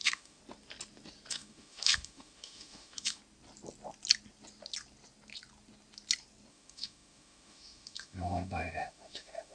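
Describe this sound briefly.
Close-miked chewing and mouth clicks of a person eating spaghetti in meat sauce, with small fork clicks against a plastic container.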